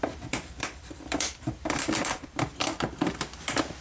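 Sheet-metal duct pipe being twisted and pushed into a 4-inch wall vent collar: a run of irregular sharp clicks, densest around the middle.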